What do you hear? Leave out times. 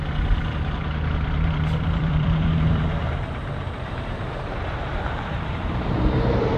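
Semi truck's diesel engine hauling an oversize load on a lowboy trailer.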